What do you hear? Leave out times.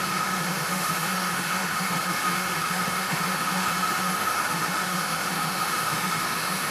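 Railway locomotive running steadily.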